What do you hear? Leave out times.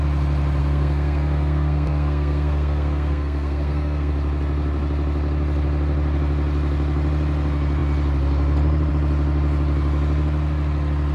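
A tractor's diesel engine running steadily while driving a vertical feed mixer that is unloading feed, a constant drone whose pitch lifts slightly a few times.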